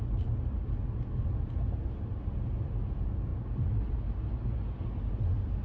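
Steady low rumble of a car, heard from inside the cabin.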